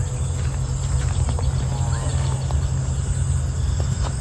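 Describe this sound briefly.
Steady high-pitched insect chorus over a low, fluctuating rumble.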